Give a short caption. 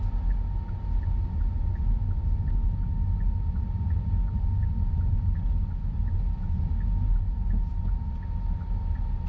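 Car driving: steady low road and engine rumble with a faint constant whine.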